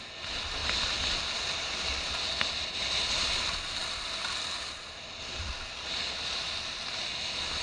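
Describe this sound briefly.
Skis running over freshly groomed snow: a rushing hiss that swells and fades with each turn, over low wind buffeting on the microphone. A few sharp clicks cut through.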